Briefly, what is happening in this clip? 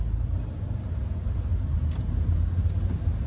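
Inside the cabin of a Hyundai HB20 1.6 automatic driving in the rain.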